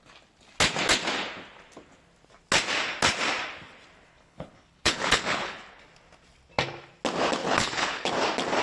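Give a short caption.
Pistol-caliber carbine shots, fired in quick pairs and short strings with pauses between them, each crack trailed by a ringing echo.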